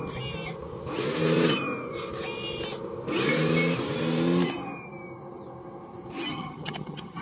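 Engine sound of a model articulated dump truck, revving up and down in several short bursts, then running more quietly. Sharp clicks come near the end.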